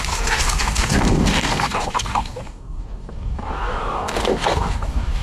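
A hooked fish thrashing and splashing at the water's surface, in quick crackling bursts for about three seconds with a heavier splash midway. After a short lull there is more splashing about four and a half seconds in.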